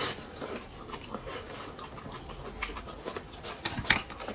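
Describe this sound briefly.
Close-miked eating sounds: irregular chewing with small wet mouth clicks and smacks.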